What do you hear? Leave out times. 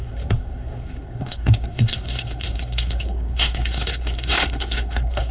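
A foil trading-card pack wrapper being torn open and crinkled by hand.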